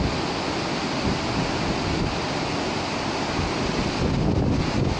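Rough sea and strong wind: a steady rush of churning waves, with wind buffeting the microphone in gusts that grow stronger near the end.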